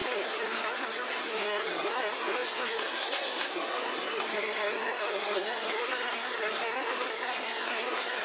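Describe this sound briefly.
Hoover Nano Cyclonic vacuum cleaner running steadily, with a continuous high motor whine over the rush of air.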